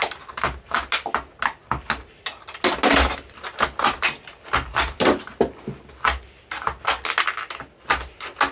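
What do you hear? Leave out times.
Plastic keycaps being pried off a computer keyboard with a screwdriver: an irregular run of sharp clicks and snaps as caps pop free, with small clusters of plastic clatter as loose caps drop onto the table.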